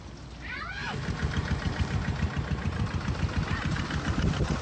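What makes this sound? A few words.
motorbike engine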